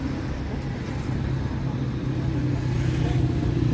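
A motor vehicle's engine running as a steady low hum that grows louder toward the end, as if the vehicle is drawing closer.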